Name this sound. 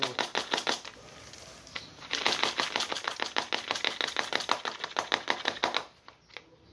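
shaken bottle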